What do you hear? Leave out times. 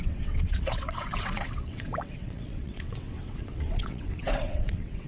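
Water sloshing and splashing.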